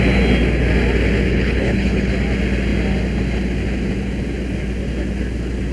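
Fire engine's engine running steadily with a low drone, growing gradually fainter.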